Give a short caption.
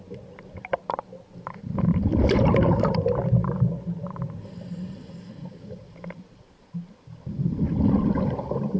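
Scuba diver's breathing through a regulator heard underwater.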